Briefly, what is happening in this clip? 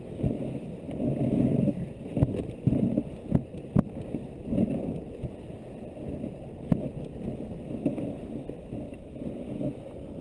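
Dog sled moving over a snow trail: the runners scrape and hiss on the snow in uneven surges, with a few sharp knocks as the sled jolts along.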